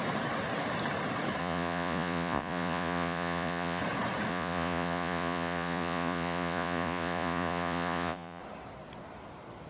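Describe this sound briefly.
Shallow mountain stream rushing and splashing over rocks, a steady rush of water.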